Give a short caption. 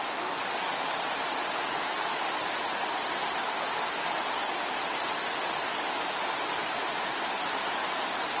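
Mountain stream rushing steadily over boulders: a continuous, even roar of moving water.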